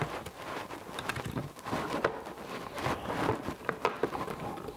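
Hands rubbing and scraping over a plastic 5-gallon bucket lid, a dense, irregular crackle of small clicks, as the lid is handled to fit a ceramic filter's stem through its drilled hole.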